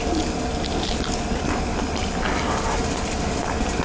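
A person biting and chewing a mouthful of smoked brisket: faint, scattered small wet clicks of chewing, over a faint steady hum.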